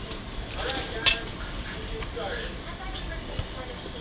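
Sheer wire-edged ribbon rustling and crinkling as it is pushed and gathered along its edge wire by hand. There is a single sharp tick about a second in.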